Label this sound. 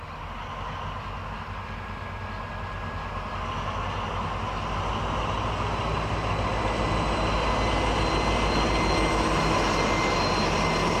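train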